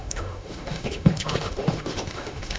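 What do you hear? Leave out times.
A man chewing mouthfuls of mutton curry and rice, with wet smacking and frequent small clicks throughout.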